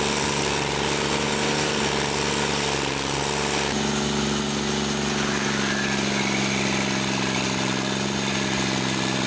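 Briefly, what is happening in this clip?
Carlton stump grinder's engine running steadily as its cutting wheel grinds down a tree stump.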